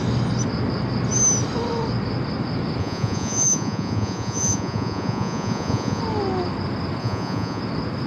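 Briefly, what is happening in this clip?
Crickets trilling steadily in a high, even band.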